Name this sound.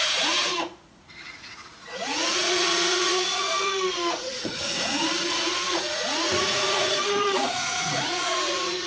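servo motor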